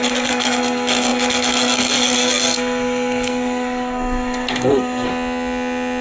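Small electric motor rig humming steadily with a constant electrical tone. For the first three seconds a loud scraping, rubbing noise lies over the hum, then stops.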